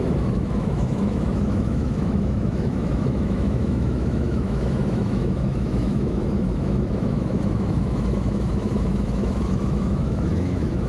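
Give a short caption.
Honda Africa Twin CRF1100's parallel-twin engine running at low, fairly steady revs as the bike is ridden along, its low note rising and falling slightly.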